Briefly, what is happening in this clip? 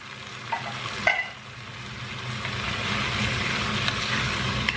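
Chicken pieces and onion sizzling in a hot nonstick pot as creamy chicken à la king sauce is poured over them and stirred in with a wooden spatula.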